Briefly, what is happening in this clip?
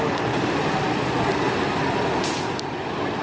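A group of Harley-Davidson police motorcycles running in formation.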